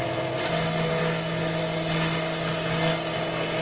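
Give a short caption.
Jet wood lathe running steadily, its motor hum carrying a hiss of the spinning cedar bowl being worked.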